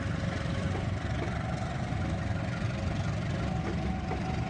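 Diesel-hauled passenger train moving past close by, its coaches rolling on the rails: a steady low rumble of wheels on track mixed with the locomotive's engine.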